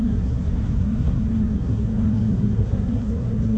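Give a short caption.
Steady low engine drone with a constant hum: a car ferry's diesel engines running as it eases in toward the landing ramp.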